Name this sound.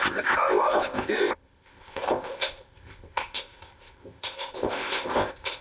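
dog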